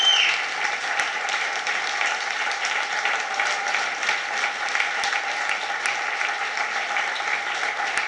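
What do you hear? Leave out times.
Theatre audience applauding steadily.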